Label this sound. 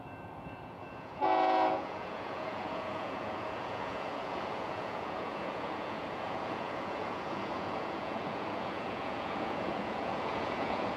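freight train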